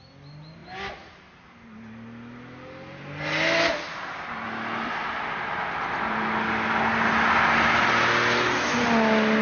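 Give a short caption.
Nissan Skyline R33 GT-R's twin-turbo straight-six accelerating hard through the gears, its pitch climbing in each gear and dropping at each shift.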